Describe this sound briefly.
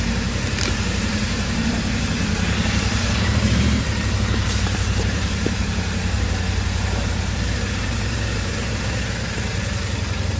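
Royal Enfield Super Meteor 650's parallel-twin engine running steadily at idle through its twin exhausts.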